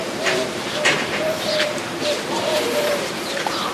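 Pigeons cooing: a run of short, low coos repeating over a steady background, with scattered soft clicks and rustles.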